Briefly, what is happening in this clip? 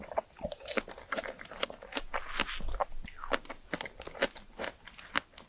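Chewing and biting into fresh strawberries with chocolate whipped cream, full of quick sharp mouth clicks.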